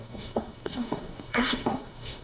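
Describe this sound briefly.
A wooden spatula stirring and scraping chopped onions and tomatoes around a kadai.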